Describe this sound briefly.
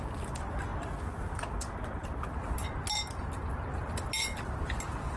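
Spoons and chopsticks clinking against ceramic bowls during a meal of congee: scattered light taps.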